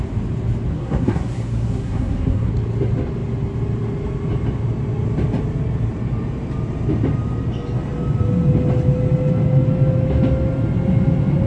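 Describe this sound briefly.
Hankyu 7000 series electric train running, heard from inside the car: a steady wheel-and-rail rumble with occasional clacks over rail joints. A traction-motor whine holds steady.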